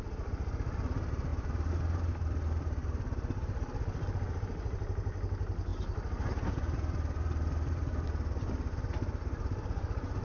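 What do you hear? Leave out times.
An engine running continuously, its low hum wavering a little in pitch and level as the throttle changes.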